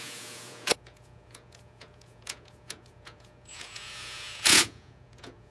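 Power tools on bolts and fittings: a short loud blast about a third of half a second in and another about four and a half seconds in, with a faint hiss leading into the second and scattered light clicks between.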